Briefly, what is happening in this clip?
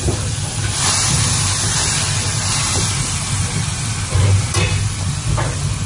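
Raw shrimp sizzling in hot oil in a nonstick frying pan.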